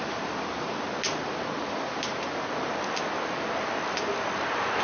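Sharp, short clicks about once a second, the first the loudest, over a steady background hiss.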